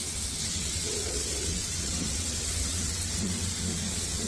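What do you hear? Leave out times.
Air spray gun hissing as it sprays rubberised anti-rust underbody coating, in long bursts broken by several short pauses, over a steady low hum.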